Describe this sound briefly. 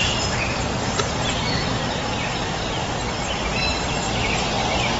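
Outdoor ambience: scattered short bird chirps over a steady low background noise.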